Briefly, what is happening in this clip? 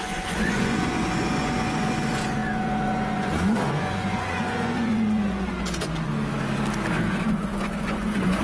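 Car engines running close by, their pitch rising and falling as vehicles rev and move past.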